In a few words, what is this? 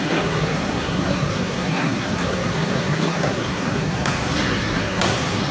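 badminton racket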